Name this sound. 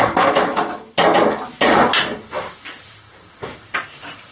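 angle grinder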